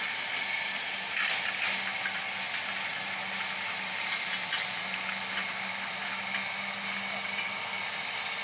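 Horse-drawn rotary hay tedder at work tedding second-cut hay: a steady mechanical hum with a few sharp metallic clanks and rattles, the loudest a little over a second in.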